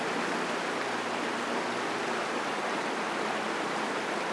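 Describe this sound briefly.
Creek water rushing steadily over a rocky shoal in a small rapid.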